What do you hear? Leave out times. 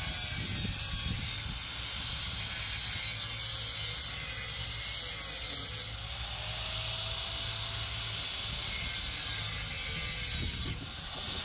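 Angle grinder cutting through a steel exhaust pipe: a loud, steady cutting hiss over the motor's whine, which sags in pitch and recovers several times as the disc bites.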